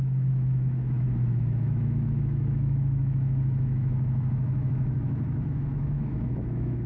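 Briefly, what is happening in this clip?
Car engine and exhaust droning at a steady cruise, heard from inside the cabin while driving alongside a concrete wall that throws the exhaust note back. The pitch holds level.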